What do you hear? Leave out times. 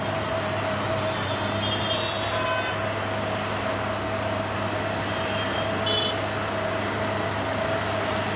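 Busy road traffic, with cars, motorbikes and auto-rickshaws passing and short horn toots now and then.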